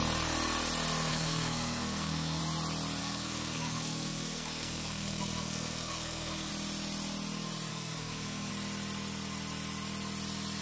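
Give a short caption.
Small engine-driven water pump sets running steadily, with a wavering, throbbing note.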